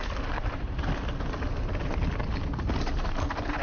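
Mountain bike riding fast over a rough, stony dirt trail: tyres crunching on loose stones and the bike rattling with a constant clatter of small knocks over a steady low rumble.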